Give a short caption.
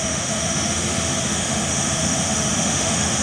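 Minivan's engine idling steadily, with a constant high-pitched hiss over it.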